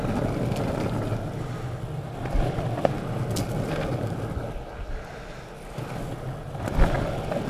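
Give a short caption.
Longboard wheels rolling on an asphalt path.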